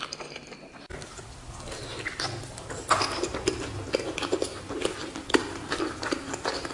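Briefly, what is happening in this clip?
Close-miked eating sounds of soft, saucy food: chewing, biting and lip smacking, made up of many small, irregular wet mouth clicks.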